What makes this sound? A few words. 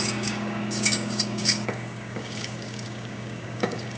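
pouring liquid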